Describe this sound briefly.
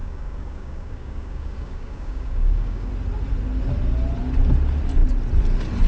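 Car driving on a wet road: a steady low rumble of engine and road noise.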